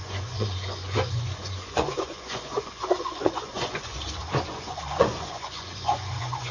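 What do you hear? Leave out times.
Dishes being washed by hand at a kitchen sink: tap water running with many short clinks and knocks of dishes and utensils.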